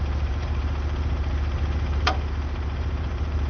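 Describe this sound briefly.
Norwood HD36v2 portable bandsaw sawmill's engine running steadily.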